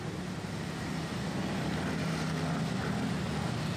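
Street traffic: motor scooters and cars passing on the road in a steady engine hum that grows a little louder midway.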